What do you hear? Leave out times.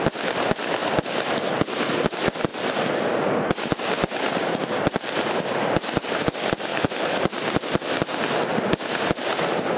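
Fireworks display.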